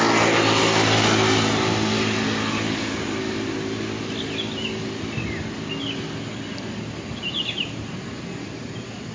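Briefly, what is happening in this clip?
A motor vehicle passes.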